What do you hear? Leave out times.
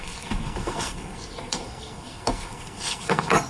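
Metal parts of a vintage air compressor being handled by hand.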